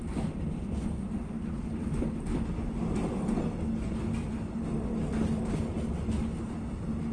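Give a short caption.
Container freight train rolling past, its flat wagons' wheels running over the rails with repeated clicks over a steady low hum, and a few sharper knocks.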